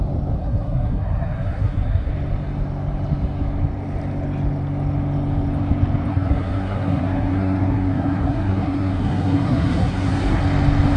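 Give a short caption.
Motorboat running at speed across the water, its engine a steady hum that grows louder as it comes closer.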